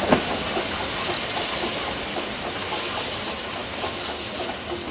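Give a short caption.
Running noise of a train heard at an open carriage window, wheels clicking over the rail joints.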